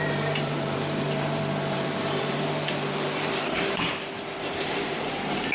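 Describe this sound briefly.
Self-serve beer and drink machines humming steadily.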